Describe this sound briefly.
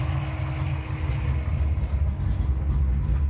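1995 Ford Mustang SVT Cobra R's V8 engine idling steadily.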